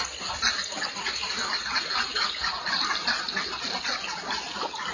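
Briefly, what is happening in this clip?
A large flock of domestic ducks quacking continuously, many overlapping calls at once.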